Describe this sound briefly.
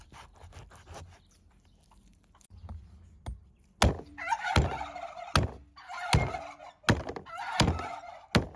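Domestic turkeys gobbling in several short bursts, mixed with a run of sharp thunks from a large knife chopping meat on a wooden board.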